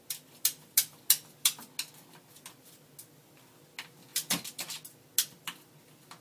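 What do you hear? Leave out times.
Cavalier King Charles spaniel puppy's claws clicking and tapping against a mirror and a tile floor as it paws at its reflection, in irregular clusters of sharp clicks with a few soft thumps.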